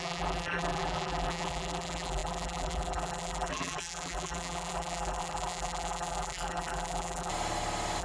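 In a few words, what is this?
tire inflation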